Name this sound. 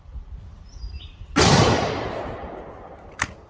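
rifle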